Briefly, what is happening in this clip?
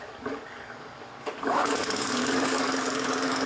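A few faint clicks.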